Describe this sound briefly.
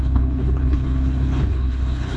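Motorboat engine running at low speed.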